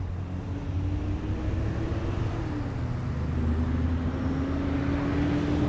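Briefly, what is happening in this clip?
Road traffic.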